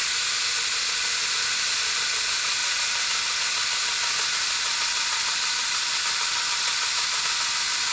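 Milwaukee portable band saw cutting through 1.5-inch steel round tube, making an angled cut: a steady hiss with a thin high whine, unchanged throughout.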